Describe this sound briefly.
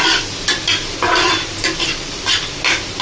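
A metal spoon scraping and clicking against a frying pan as chopped onions are stirred in hot oil, over a soft sizzle.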